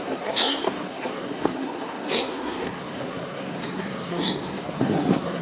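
Three short, sharp high-pitched animal chirps, the first under half a second in, then about two and four seconds in, over outdoor background noise and a faint steady low hum.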